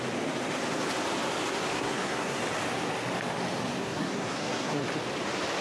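Steady rush of river water flowing over rocks.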